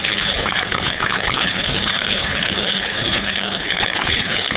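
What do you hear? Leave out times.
Mountain bike riding over snow and slush: the knobby tyres crunch and hiss.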